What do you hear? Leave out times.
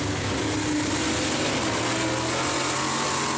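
Mega mud truck engines running loud at high revs as the trucks push through deep mud, the pitch held fairly steady with small rises and dips.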